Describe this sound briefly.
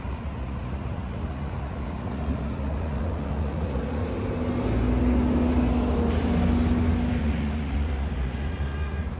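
Road traffic: cars and trucks passing with a steady low rumble of tyres and engines.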